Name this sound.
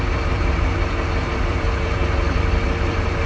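machine hum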